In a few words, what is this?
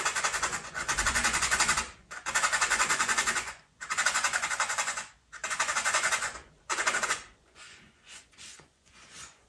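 pastel pencil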